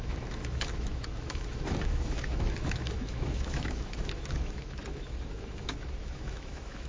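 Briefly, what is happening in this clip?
Suzuki Jimny driving slowly over a rutted dirt road, heard from inside the cabin: a steady low engine and road rumble with frequent sharp knocks and rattles as the vehicle jolts over the ruts.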